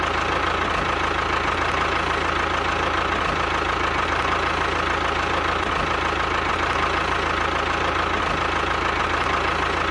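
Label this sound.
tractor engine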